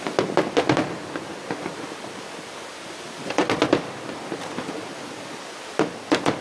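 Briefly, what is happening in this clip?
Fireworks going off: sharp bangs of bursting shells in quick irregular clusters, several reports at a time, with short lulls between clusters.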